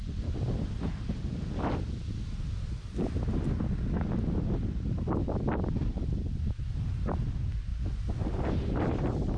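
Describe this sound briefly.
Strong wind buffeting the microphone.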